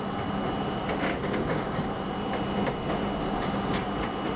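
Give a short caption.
R32 subway car running at speed along elevated steel track, its wheels clicking over rail joints.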